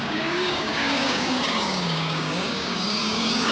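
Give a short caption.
Several race cars running on a circuit, their engines revving up and falling back through the gears as they pass one after another, with tyres squealing at times.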